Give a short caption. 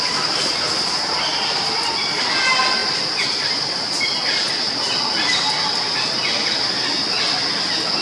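Steady high-pitched drone of insects.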